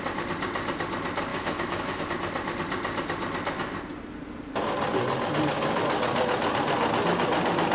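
Electric sewing machine running at speed, stitching cloth with a rapid, even needle rhythm. It drops off briefly a little after halfway through, then runs again, louder.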